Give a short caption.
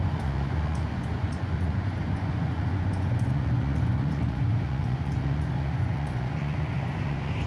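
Car engines running with traffic noise, a steady low drone.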